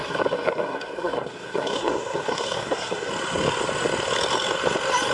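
Tractor engine running steadily while ploughing, with a few short knocks.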